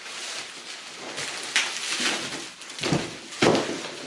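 Crinkling rustle of bubble wrap and cardboard as a large bubble-wrapped plastic skid plate is slid out of its tall cardboard box, then two thumps about three seconds in as the emptied box tips over onto the concrete floor.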